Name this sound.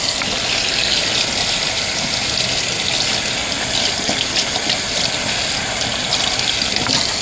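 faucet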